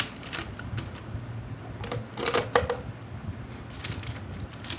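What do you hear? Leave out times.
Plastic sketch pens and markers clattering and clicking as they are dropped one by one into a pencil holder made from cut plastic bottles. The clicks come irregularly, a few at a time.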